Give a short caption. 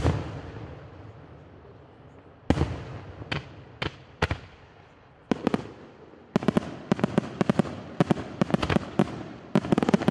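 Aerial firework shells bursting one after another, each a sharp bang that trails off in an echoing rumble.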